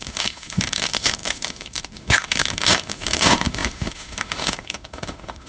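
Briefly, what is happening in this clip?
Foil wrapper of a trading-card pack being torn open and crinkled by hand.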